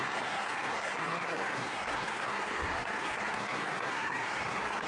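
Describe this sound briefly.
Large crowd applauding steadily, a long, dense ovation with voices mixed in.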